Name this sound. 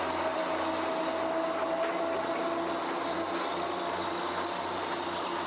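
diesel locomotive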